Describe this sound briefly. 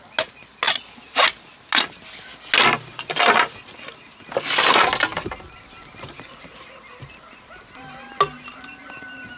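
Machete blade chopping into and splitting an upright green bamboo pole: sharp knocks at irregular intervals, with several longer, louder strokes.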